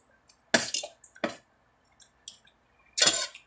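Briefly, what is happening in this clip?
Steel spoon and fork clinking and scraping against a stainless steel bowl of rice and soup while eating, heard as a scattered series of short sharp clicks.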